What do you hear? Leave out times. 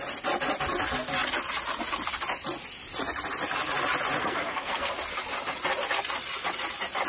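Garden hose spraying water onto a riding lawn mower's engine and plastic body panels.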